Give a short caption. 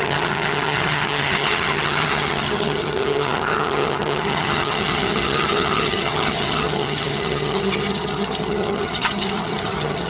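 Volvo tracked excavator working a ballast pile: its diesel engine and hydraulics run steadily.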